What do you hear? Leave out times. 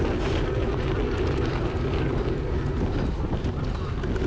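Strong gusty wind buffeting the microphone, a steady deep rumble with scattered clicks and rattles over it.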